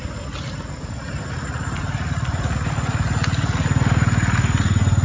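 A motor vehicle's engine running with a low, evenly pulsing rumble, getting louder from about two seconds in.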